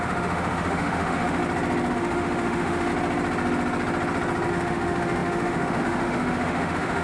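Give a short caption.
Yanmar TF155 single-cylinder diesel engine running steadily as it belt-drives a Puma 10 HP three-cylinder piston air compressor on a test run.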